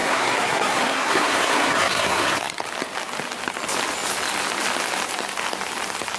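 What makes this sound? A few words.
rain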